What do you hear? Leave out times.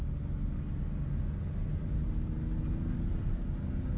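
BMW sedan driving, heard from inside the cabin: a steady low road and tyre rumble under the engine note. The engine pitch climbs under throttle and drops back a few times.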